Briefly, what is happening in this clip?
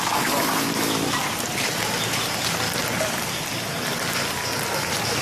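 Light rain pattering steadily: a soft, even hiss with scattered small drop ticks.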